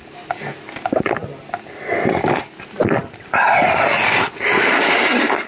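Close-miked eating sounds: mouth noises and small clicks as a soft pink porous food is pressed to the lips, then two loud, dense stretches of biting and chewing, each lasting about a second, in the second half.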